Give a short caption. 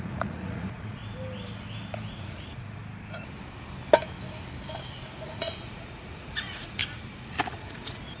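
Butter sizzling and foaming as it melts into hot oil in a frying pan over campfire coals.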